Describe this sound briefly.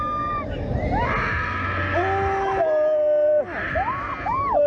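Several riders screaming on a fairground thrill ride as it swings them upside down: long held screams that overlap, rising and falling in pitch.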